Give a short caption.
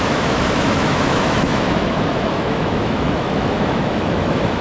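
A large river rushing steadily, an even wash of water noise without a break.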